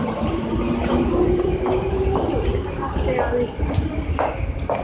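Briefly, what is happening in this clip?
Train platform sounds.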